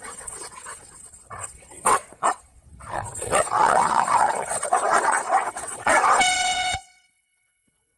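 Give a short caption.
Several dogs growling and barking in a close scuffle.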